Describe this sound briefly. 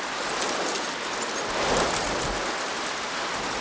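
Hurricane wind and heavy rain.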